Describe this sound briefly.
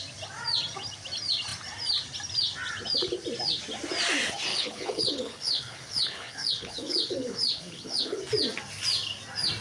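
Baby chicken chicks peeping.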